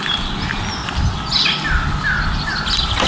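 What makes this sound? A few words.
birds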